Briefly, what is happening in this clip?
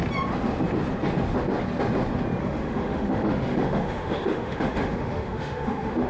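JR East 209 series 2100-subseries electric train heard from inside the car, running with a steady rumble and repeated clacks of the wheels over rail joints.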